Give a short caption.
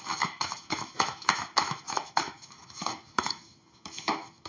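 Tarot cards being shuffled by hand and dealt onto a tabletop.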